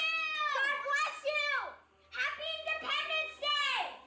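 Excited children's voices, high-pitched shouts and calls in quick succession, with a brief pause about halfway.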